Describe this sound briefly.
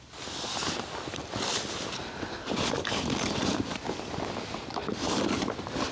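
Camping gear being handled and packed: fabric bags and straps rustling, with irregular small knocks and shuffling footsteps on a hard floor.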